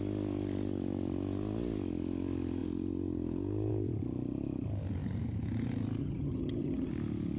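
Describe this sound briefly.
Pit bike engine under way off-road, its revs rising and falling over and over as the throttle is opened and closed.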